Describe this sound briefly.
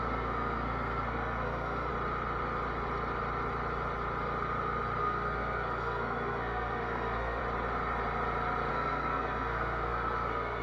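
Cub Cadet garden tractor's engine running steadily.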